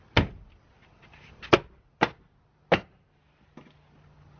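A car door's plastic inner trim panel being popped back onto the door, its retaining clips snapping home as sharp knocks, about five of them at irregular intervals.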